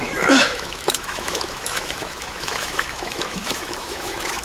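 Shallow, fast river current rushing and burbling steadily around a wading angler. There is one short, louder burst falling in pitch about half a second in, and a few faint clicks later.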